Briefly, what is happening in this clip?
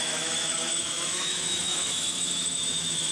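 Multicopter's electric motors and propellers running in flight, a loud, steady drone hum whose pitch wavers with throttle.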